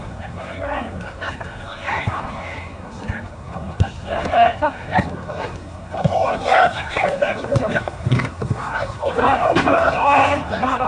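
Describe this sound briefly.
Football players calling and shouting to one another during play, with a few sharp thuds of the ball being kicked.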